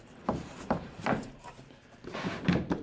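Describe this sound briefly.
Cardboard product packaging being handled and opened: scattered light taps and knocks with a few rubbing, sliding scrapes of cardboard.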